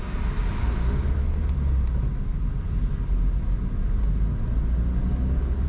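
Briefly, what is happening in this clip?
Steady low rumble of a car driving.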